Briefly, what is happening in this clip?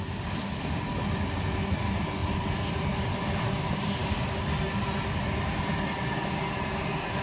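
Heavy freight train of empty iron-ore hopper wagons rolling past with a steady rumble and rattle of wheels on rails.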